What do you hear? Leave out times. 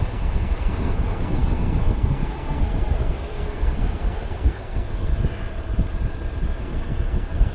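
Motorcycle engine running on the road under heavy wind noise, its note slowly falling and rising with changes of speed.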